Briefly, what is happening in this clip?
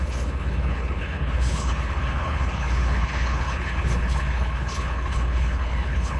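Spray booth exhaust fan running with a steady low hum and an even rush of air.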